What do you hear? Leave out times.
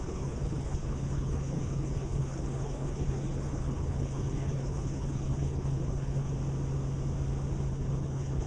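Helicopter in steady flight heard from inside the cabin: a constant engine and rotor drone with a strong low hum.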